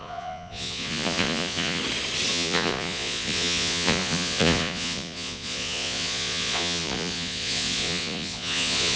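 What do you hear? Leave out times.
Two Air Hogs Hyper Tracks remote-control tracked vehicles whirring across a hard wood floor, their small electric motors running, with a few short knocks as they bump and tumble.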